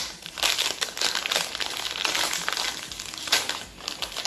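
Thin clear plastic packaging pouch crinkling and crackling as it is pulled open by hand, with a louder crackle just after the start and another about three and a half seconds in.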